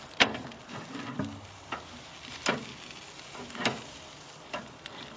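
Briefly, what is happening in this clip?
Fatty beef ribs sizzling on a grill over a hardwood fire.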